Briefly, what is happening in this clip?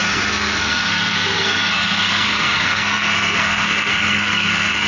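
Prusa i3 3D printer at work: a steady fan hum with stepper motors whining in short, shifting tones as the print head moves.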